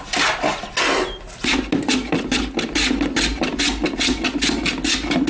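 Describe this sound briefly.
Hand plane shaving a lenga-wood bowl in quick, repeated scraping strokes.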